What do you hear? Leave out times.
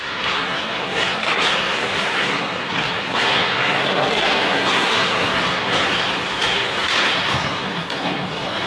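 Game play in a youth team match: repeated thuds and sharp taps from the play, over the steady noise of the venue with faint players' voices.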